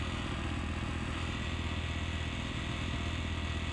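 Dirt bike engine running steadily at low revs, with no revving.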